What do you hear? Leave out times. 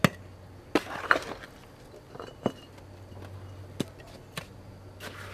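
A tool striking wood.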